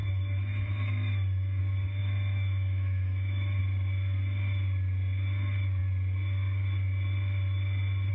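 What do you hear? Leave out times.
Engine of a tracked Kanga Kid mini skid steer running steadily, heard close up from on the machine as it drives and works its log grapple.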